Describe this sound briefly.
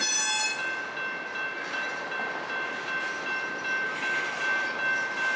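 Freight cars of a long manifest train rolling past on jointed track, with steady high-pitched wheel squeal over the rolling noise.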